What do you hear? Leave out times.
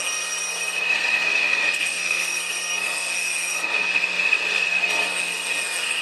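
Shoe-repair finishing machine running with a steady high whine while the edge of a rubber boot's new sole and heel is held against its sanding wheel, giving a continuous grinding rasp.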